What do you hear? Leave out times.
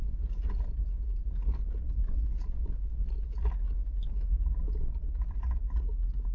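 Inside a 4x4 vehicle crawling over rough, rocky track: a steady low engine and road rumble, with frequent knocks and rattles as the vehicle jolts over the bumps.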